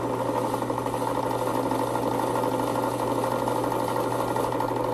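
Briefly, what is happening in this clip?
Clarke bench drill press switched on with a click and running steadily while a 1/4 inch counterbore is fed down into G10 knife-handle material.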